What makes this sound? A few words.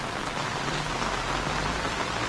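rain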